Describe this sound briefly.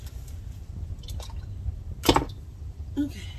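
Motor oil dripping and trickling into a plastic drain pan, over a steady low rumble.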